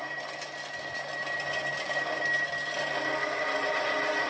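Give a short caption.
Pillar drill running, its twist bit cutting into a thick steel plate: a steady high whine over the machine's hum, growing louder as the cut goes on.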